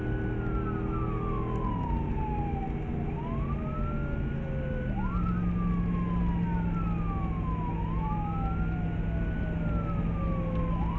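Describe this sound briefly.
Emergency vehicle siren on a slow wail, heard from inside the responding vehicle.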